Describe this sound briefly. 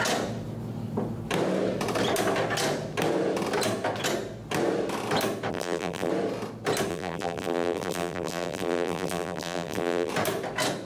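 Chiropractic drop table's low-back drop section snapping down again and again under quick thrusts to the lumbar spine.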